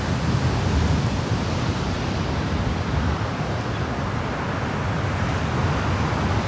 Island - Bird on the beach in a fog